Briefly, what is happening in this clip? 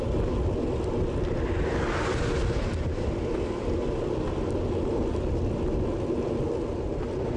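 Steady wind buffeting and road rumble on an action camera's microphone while riding a road bike at about 30 km/h.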